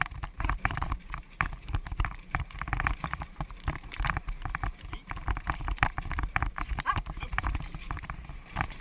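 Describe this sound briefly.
Hooves of a harness horse on dirt and grass and the rattle of the carriage it pulls, a dense run of knocks and clatter with a steady low rumble of wheels and wind.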